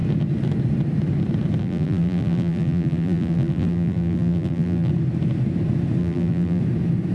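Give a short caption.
Loud, steady cabin noise of a Boeing 747-400's four turbofan engines at takeoff thrust, heard from inside the passenger cabin as a low, even rumble with rushing air, through the takeoff roll and initial climb.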